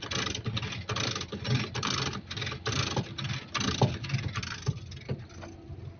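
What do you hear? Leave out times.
Lever chain hoist being pumped under load: quick bursts of ratcheting clicks from the pawl and rattling chain as it pulls a heavy generator alternator toward the engine.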